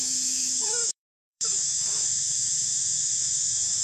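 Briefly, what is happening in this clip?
Steady high drone of insects with scattered bird calls.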